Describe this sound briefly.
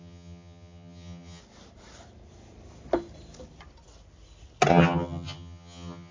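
Heavy knife chopping through beef ribs onto a thick wooden cutting board: a series of sharp thuds at uneven intervals, with quieter cutting and handling of raw meat between.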